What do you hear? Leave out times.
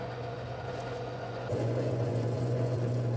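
Benchtop drill press motor running steadily with a low, even hum.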